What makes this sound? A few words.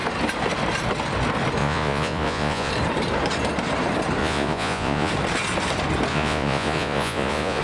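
train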